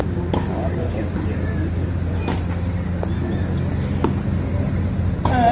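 Tennis racket striking the ball on a serve, a sharp crack right at the start, followed by a few fainter knocks of the ball over a steady low hum. A man's voice comes in near the end.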